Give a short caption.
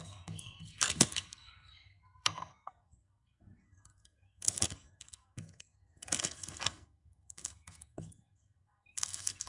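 A metal spoon scraping and tapping against a plate as chocolate paste is spread.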